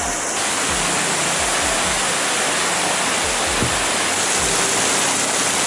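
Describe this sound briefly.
Loud, steady rush of water from a mountain waterfall and rocky stream, an even hiss.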